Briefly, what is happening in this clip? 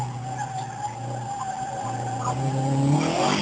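Alfa Romeo Giulia Super's freshly rebuilt twin-cam four-cylinder racing engine heard from inside the cabin, revving up and dropping back again and again through tight turns. Tyres squeal with a held high tone in several of the corners.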